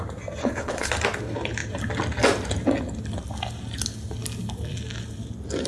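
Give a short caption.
Close-miked eating sounds.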